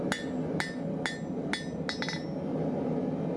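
Blacksmith's hand hammer striking a hot half-inch square steel bar on the anvil, smoothing and squaring a drawn-out taper. About seven ringing blows come roughly half a second apart, the last few closer together, stopping a little before two and a half seconds in.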